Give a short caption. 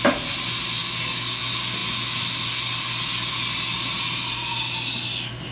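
1998 Haas HS-1RP CNC horizontal mill running through a tool change over a steady electrical hum.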